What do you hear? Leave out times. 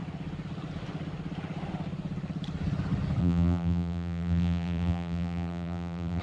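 An engine running steadily with a fast, even low throb.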